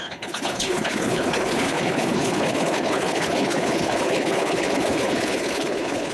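Antonov An-2 biplane's nine-cylinder radial engine firing up with a few sharp pops about half a second in, then running steadily with a fast, even pulse.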